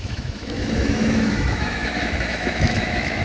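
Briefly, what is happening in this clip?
Wind buffeting a phone's microphone: an uneven low rumble that rises and falls.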